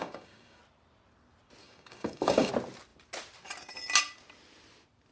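New steel exhaust parts (catalytic converter and pipe) knocking and clinking as they are set down and handled, with a rattling stretch in the middle. One knock, a little after three and a half seconds in, rings briefly like struck metal.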